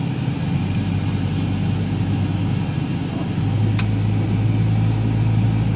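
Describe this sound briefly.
Car driving on a road, heard from inside the cabin: a steady drone of engine and tyre noise.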